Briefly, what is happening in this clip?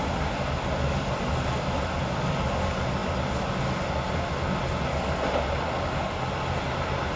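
Alex regional express train running along the line, its steady rolling noise heard from inside at the rear of the train, with a low steady hum underneath.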